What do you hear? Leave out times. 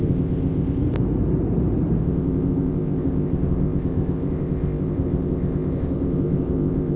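Steady low roar of a jet airliner's engines and airflow in flight, heard inside the passenger cabin.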